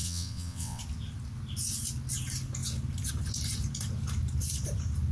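Macaques chewing pieces of fruit: a run of quick, irregular clicks and crunches, denser from about a second in, over a steady low hum.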